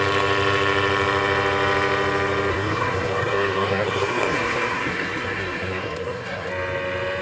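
Paramotor engine and propeller droning steadily in flight, easing slightly in loudness and pitch near the end.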